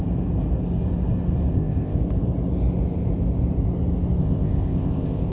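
Airbus A320 engine and airflow noise heard inside the cabin during the descent to land: a dense, even rush with a steady low hum running under it.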